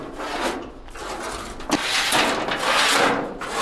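Steel trailer frame being shifted by hand on asphalt: repeated scraping, rolling swells with one sharp knock about two seconds in.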